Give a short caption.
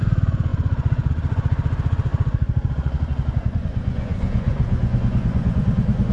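Royal Enfield Classic 350 Reborn's 349 cc single-cylinder engine running, its exhaust note changing with the throttle through the first part.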